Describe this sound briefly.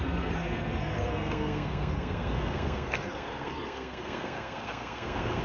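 Garbage truck's diesel engine running low and steady.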